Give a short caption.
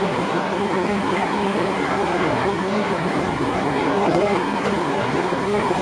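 Passenger train running along the track, heard from inside the driver's cab: a steady rumble of wheels and running gear with a low hum.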